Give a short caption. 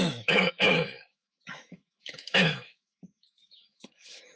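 A person clearing their throat and coughing.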